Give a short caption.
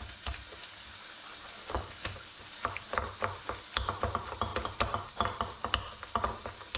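A spoon mashing and stirring avocado in a small stainless steel bowl.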